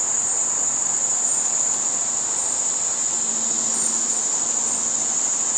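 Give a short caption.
Steady, high-pitched chorus of insects trilling without a break, with a few short chirps scattered through it.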